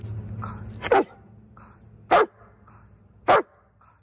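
A long-coated German Shepherd barks three times, single loud barks about a second apart, at an egg held out in front of it.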